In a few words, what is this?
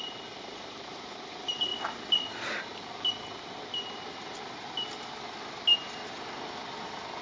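ute engine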